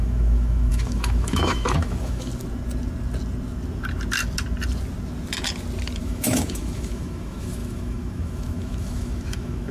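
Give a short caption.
Small plastic and metal parts of a Logitech G Pro Wireless mouse clicking and clattering as they are handled during reassembly, along with a screwdriver.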